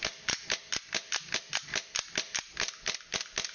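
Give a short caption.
Tokyo Marui Glock 17 gas blowback airsoft pistol dry-firing on gas without BBs, each shot a sharp crack of the slide blowing back. A few scattered shots come first.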